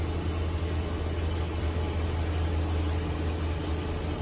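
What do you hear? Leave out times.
Steady low drone of a truck's engine heard inside the cab while cruising on the highway.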